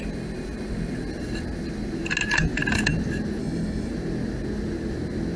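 FX Maverick .22 PCP air rifle firing and the pellet striking: a quick cluster of sharp clicks and knocks, with a little ringing, about two and a half seconds in, over a steady low background hum.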